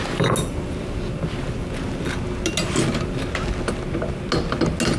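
Metal belt-fastener plates clinking as a strip of them is handled and set down, a louder clatter about half a second in followed by scattered light clicks.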